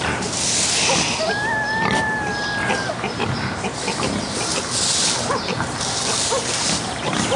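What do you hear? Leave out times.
Pig grunting and snuffling in straw.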